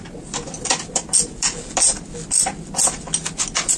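Light metallic clicks and ticks, irregular, about two or three a second, from a wrench being fitted to and worked on the upper triple-clamp bolts of a Honda XR250 Tornado's front fork to loosen them.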